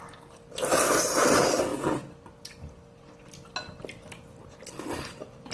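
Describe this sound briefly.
People eating instant jjamppong ramen: chewing and slurping noodles, with chopsticks and a spoon clicking against ceramic bowls.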